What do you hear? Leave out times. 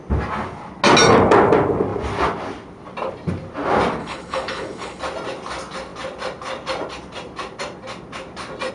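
Hand hammer striking red-hot steel on an anvil, upsetting a four-rod twisted basket handle to open out the basket.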